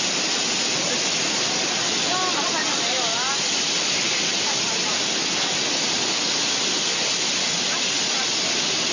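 QX 22 air-bubble fruit and vegetable washing machine running: a steady, loud rush of water from its spray nozzles and bubbling wash tank.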